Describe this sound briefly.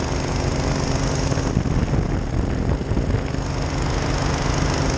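Powered parachute's engine and pusher propeller running steadily in flight, mixed with heavy wind noise.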